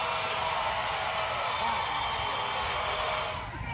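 Football stadium crowd: many voices talking and shouting at once in a steady din. The noise dips briefly just before the end.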